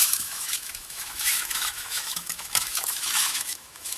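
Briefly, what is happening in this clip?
Plastic hand-held berry picker (blueberry rake) combed through low bilberry bushes in repeated strokes, its teeth rustling and crinkling through the leaves and twigs as it strips the berries.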